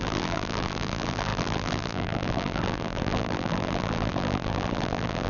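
Loud, steady rush of water from a waterfall, its highest hiss dulling slightly about one and a half seconds in.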